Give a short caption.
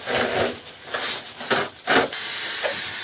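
Foil-faced insulation crinkling and rustling in irregular bursts as it is handled and pressed down on the floor.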